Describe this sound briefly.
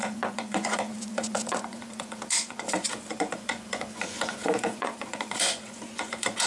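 Metal tool scraping, clicking and knocking against a removed car horn's plastic connector housing as the connector is prised off, in irregular clusters of sharp scrapes. A steady low hum runs underneath.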